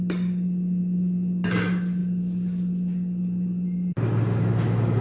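Bowls and a spoon clattering twice against a kitchen counter over a steady electrical hum. About four seconds in the sound changes to a steady rushing noise with a lower hum, from a gas stove heating lidded pots of water.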